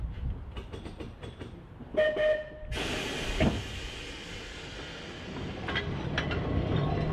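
Manx Electric Railway 1894 G.F. Milnes vestibuled saloon tram moving off along the track. A short loud tone sounds about two and a half seconds in, then a steady hiss, with the wheels clicking over the rails and a rising rumble as it gets under way.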